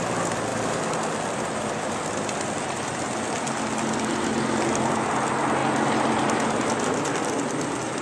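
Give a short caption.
Wings of a large flock of racing pigeons flapping as they pour out of a transport truck's crates and take off together.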